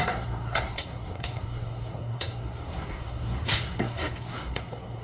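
Several sharp metallic clicks and taps at irregular intervals, the loudest nearly four seconds in, as a wrench and socket are fitted onto a rear axle nut and worked through the wheel's centre.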